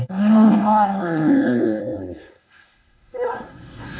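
A long drawn-out wordless cry from a person's voice, lasting about two seconds, its pitch rising briefly and then sliding steadily down, followed by a short cry a second later.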